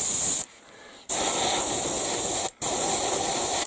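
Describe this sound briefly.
Gravity-feed airbrush spraying primer onto a small plastic model part.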